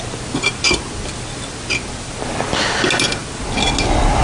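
Screwdriver working at the cut slits in a chainsaw's metal muffler, bending them out into exhaust louvers: faint scattered metal clicks and scrapes, with a quick cluster of clicks about three seconds in.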